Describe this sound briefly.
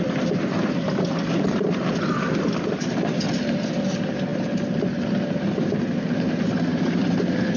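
Vehicle driving along a gravel road, heard from inside the cab: steady engine and tyre noise with scattered knocks and rattles over the stones and bumps.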